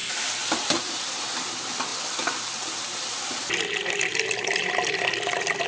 Ballantyne East, Charlotte, NC, USA - Audio Documentary, Sense of Places
Cooking with alison and making chicken pasta
16 September 2016